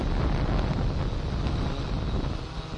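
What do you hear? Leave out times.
Quadcopter drone's motors and propellers humming steadily, with wind buffeting the microphone.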